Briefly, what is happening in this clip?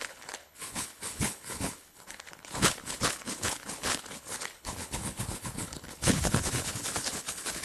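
Plastic candy bag crinkled and shaken fast and hard close to the microphone, the candy inside rattling in quick dense bursts with a few brief pauses.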